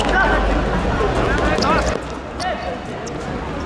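Players shouting short calls to one another while a football is kicked on a hard court, with several sharp ball thuds, the loudest about half a second in.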